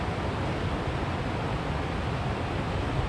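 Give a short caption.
Creek water cascading over stepped rock ledges and a small waterfall: a steady, unbroken rush of falling water.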